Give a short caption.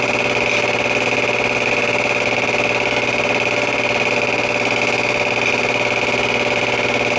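Film projector running steadily: a continuous mechanical whirr and clatter with a high, even hum and no change in pace.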